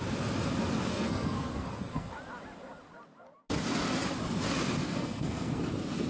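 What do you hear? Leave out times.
Steady rushing wind noise on the microphone.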